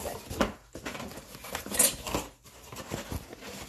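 Chanel cardboard box being handled: the lid and box slide, rub and scrape against each other in a run of short strokes, with sharper scrapes about half a second in and about two seconds in.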